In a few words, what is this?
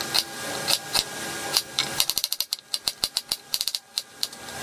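knife chopping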